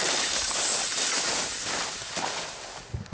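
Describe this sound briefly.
Old metal-runnered sled sliding down a snowy hillside.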